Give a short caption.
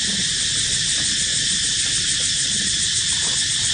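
Steady, dense chorus of insects, a high-pitched pulsing hum that does not let up.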